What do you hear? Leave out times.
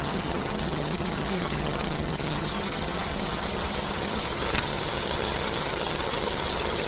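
Electric ducted fan whine and rushing airflow from a Freewing F-5 model jet in flight. The high whine changes with throttle.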